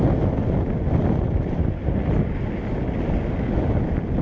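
Wind buffeting the rider's camera microphone while riding fast downhill, mixed with the rumble of the mountain bike's tyres rolling over a gravel road.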